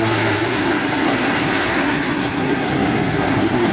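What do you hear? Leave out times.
Small waves breaking and washing up a sandy beach, a steady surf noise that swells and eases, with a faint low hum coming and going.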